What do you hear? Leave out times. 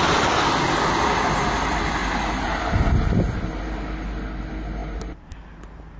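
Train passing at speed.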